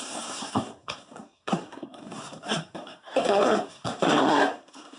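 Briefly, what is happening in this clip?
Cardboard box being packed and closed, with the flaps scraping and rustling and styrofoam packing rubbing against the cardboard, in a string of irregular short bursts.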